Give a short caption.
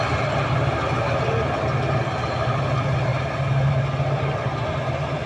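Changfa tracked rice combine harvester running steadily while harvesting, a constant engine and machinery drone. It grows gradually fainter as the machine moves away.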